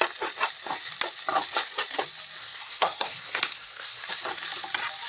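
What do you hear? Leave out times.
Steamed kachnar buds frying in a kadhai with onion, garlic and turmeric, stirred and scraped with a metal slotted spatula.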